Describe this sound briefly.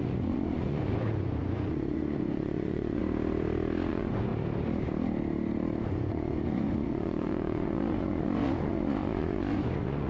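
Honda CRF300L's single-cylinder engine running hard, the revs rising and falling with the throttle. There is a constant clatter from the bike over rough dirt, with a few sharp knocks scattered through.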